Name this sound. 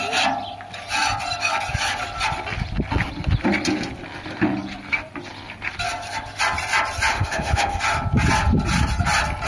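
wheelbarrow scraping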